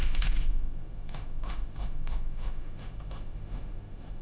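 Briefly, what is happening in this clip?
Keystrokes on a computer keyboard.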